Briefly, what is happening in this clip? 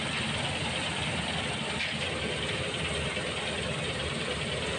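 Kartar 4000 combine harvester running steadily under load while cutting wheat, a dense mix of engine and machinery noise.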